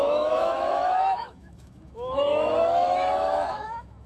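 Group of children's voices holding a rising 'ooooh' together, twice, each call about a second and a half long with a short break between, building up to a cheer.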